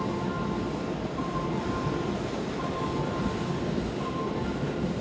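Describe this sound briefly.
Tokyo Metro 15000 series subway train passing through a station without stopping, a loud, steady rumble of wheels on rail that echoes in the underground station. Short high-pitched tones come and go over the rumble.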